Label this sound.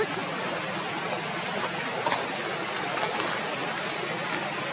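ambient noise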